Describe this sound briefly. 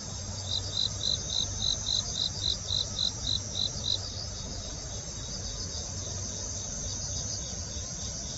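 Wild insects singing in chorus.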